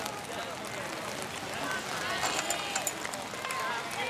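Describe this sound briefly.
Spectators at a track race shouting and calling out, in short high voices over a steady outdoor hiss.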